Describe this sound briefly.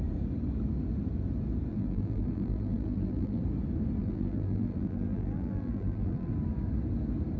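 Steady loud roar of an airliner's engines and airflow heard inside the passenger cabin.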